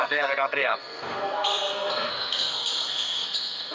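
Speech for about the first second, then high squeaks from basketball shoes on the hardwood court, several overlapping and stepping in pitch, with faint voices in the background.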